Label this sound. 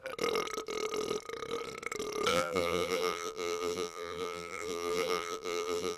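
burp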